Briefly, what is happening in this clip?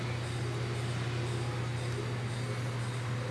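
Steady low hum with a faint even hiss: the room's air conditioning running.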